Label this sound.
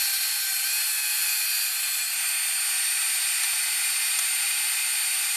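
track saw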